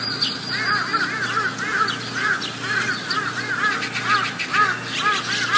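Many birds calling at once: short rising-and-falling calls, several a second and overlapping, over a low steady hum.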